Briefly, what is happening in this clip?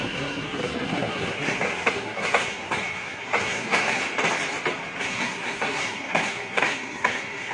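Wheels of a Pakistan Railways passenger coach clattering irregularly over rail joints and points, heard close up from the open doorway of the moving train.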